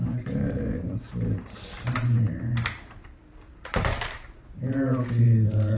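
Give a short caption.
Plastic keycaps being pulled off an Apple Extended Keyboard II's ALPS switches and dropped onto a pile of loose keycaps: scattered sharp clicks and clatter.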